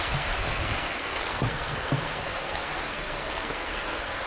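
Shallow Highland river rushing steadily over stones. Two soft knocks come about a second and a half and two seconds in.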